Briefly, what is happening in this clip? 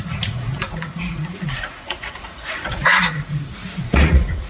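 A ladle stirring soup in a metal pan, with scattered light clicks and scrapes.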